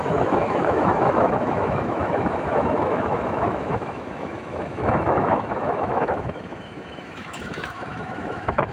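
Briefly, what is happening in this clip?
Motorcycle riding along a road, its engine and rattle mixed with heavy wind buffeting on the microphone, the loudness swelling and falling.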